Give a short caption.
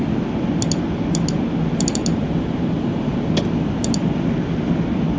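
Computer mouse and keyboard clicks, scattered and mostly in quick pairs.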